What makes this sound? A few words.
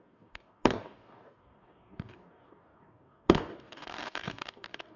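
firework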